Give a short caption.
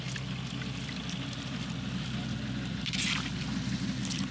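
Gulab jamun dough balls deep-frying in a large wok of hot oil, the oil bubbling and fizzing over a steady low hum. There are several short louder swishes as a slotted steel skimmer moves through the oil.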